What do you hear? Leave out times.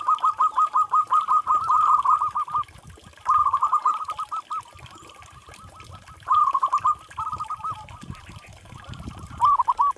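Zebra dove (perkutut) singing.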